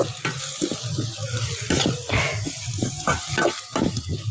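Metal spatula scraping and knocking irregularly against a metal pan while sliced onions and green chillies are stirred in hot oil, which sizzles. The sharpest clacks come about two seconds in and again near four seconds.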